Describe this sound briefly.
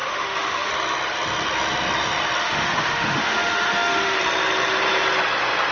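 Kubota M6040SU tractor's four-cylinder diesel engine running steadily under load while pulling a disc plough through stubble.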